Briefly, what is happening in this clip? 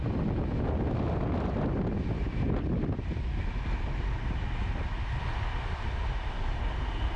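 Duronto Express passenger train running on the track: a loud, steady rumble.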